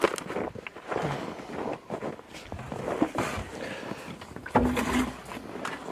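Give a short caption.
Footsteps crunching over snow-covered frozen ground.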